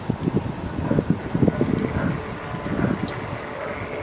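Wind buffeting the microphone, with irregular low rumbling gusts.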